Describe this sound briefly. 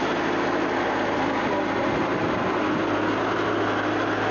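Compact loader's engine running steadily as it carries a balled-and-burlapped spruce on its forks.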